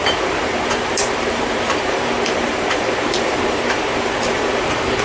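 A few faint, irregular clicks and light taps over a low steady room hiss: a metal spoon touching a ceramic soup bowl while eating.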